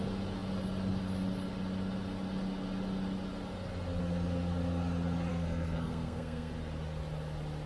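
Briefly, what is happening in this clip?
Cirrus SR22's six-cylinder Continental engine and propeller running at low power, heard from inside the cockpit during the landing.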